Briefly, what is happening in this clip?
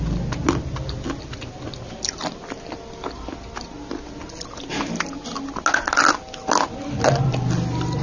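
Slate pencil bitten and chewed up close.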